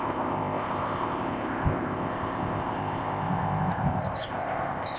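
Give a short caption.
Road traffic passing close by.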